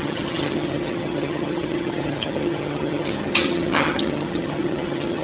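Steady low appliance hum in a small room, with a few short eating noises (smacks and clicks) a little past halfway as a forkful of food goes into the mouth.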